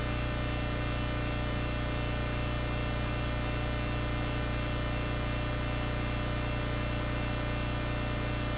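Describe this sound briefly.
Steady electrical mains hum with many evenly spaced overtones, unchanging, with no other sound.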